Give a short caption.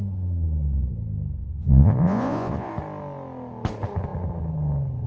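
BMW E36 M3's S52 straight-six through an aftermarket exhaust, idling steadily.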